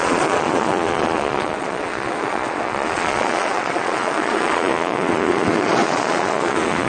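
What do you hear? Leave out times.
Small lake waves breaking and washing up a sandy shore, with wind buffeting the microphone.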